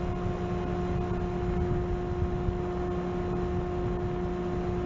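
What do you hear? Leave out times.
FPV model aircraft's motor and propeller running at a steady, unchanging pitch, heard from the onboard camera, with wind rushing over the microphone.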